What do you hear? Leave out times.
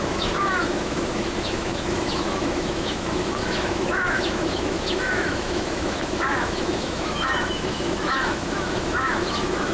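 Birds giving short calls again and again, irregularly spaced.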